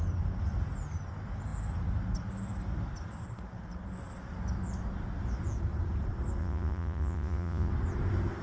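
Road traffic passing close by, a steady low rumble, with a bird chirping over it: short high falling chirps about once a second.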